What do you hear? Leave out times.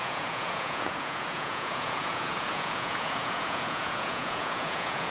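Small mountain creek rushing over boulders in a steady wash of white water, running with fresh runoff after rain.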